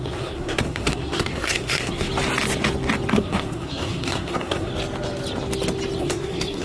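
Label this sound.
knife cutting meat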